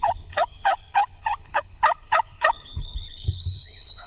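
Turkey yelping: a loud, even series of about ten notes, about four a second, each breaking from high to low, lasting around three seconds. Fainter turkey calling follows near the end.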